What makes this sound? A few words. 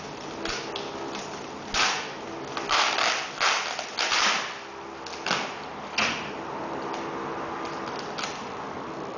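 plastic wrap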